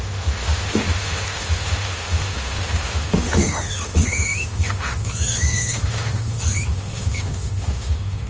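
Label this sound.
outdoor ambience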